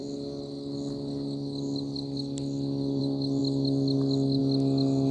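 Crickets chirping in a steady rhythm of about four chirps a second, under a steady low mechanical-sounding hum with several overtones that grows louder throughout.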